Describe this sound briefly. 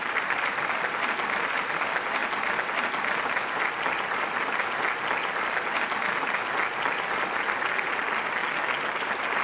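Applause.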